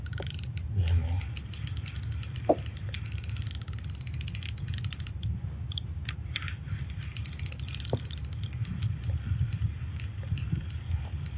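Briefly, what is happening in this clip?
Spinning fishing reel being cranked steadily, its gears and rotor giving a fast, even clicking whir as line is wound in, with a few short pauses in the winding.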